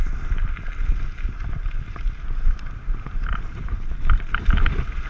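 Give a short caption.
Mountain bike riding down a rough dirt singletrack: a steady low rumble of wind and trail vibration on the camera microphone, with frequent clicks and knocks as the bike rattles over rocks and bumps.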